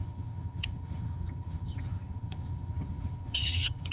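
Ratchet and 12 mm socket working a glow plug loose on a Toyota 1KZ-TE diesel: a single click about a second in and a short rasp near the end, over a steady low hum.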